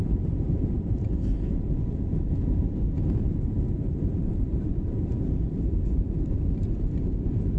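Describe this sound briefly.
Jet airliner's engines spooling up to takeoff thrust, heard from inside the cabin.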